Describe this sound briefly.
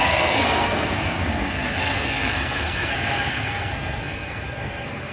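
AirAsia twin-jet airliner's turbofan engines running as it rolls along the runway past the listener.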